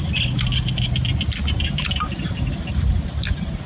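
Close-miked mouth sounds of someone eating fried chicken: wet chewing and lip smacking, a quick run of small clicks in the first half, with a few sharper clicks spread through.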